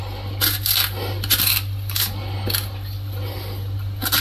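Metal spoon scraping seeds and stringy pulp out of the cavity of a halved butternut squash: a series of short, soft scrapes at irregular intervals, over a steady low hum.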